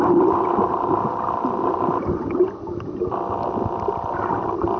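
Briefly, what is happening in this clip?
Underwater sound during a pole-spear dive: a steady drone of several held tones over churning, gurgling water, with scattered sharp clicks.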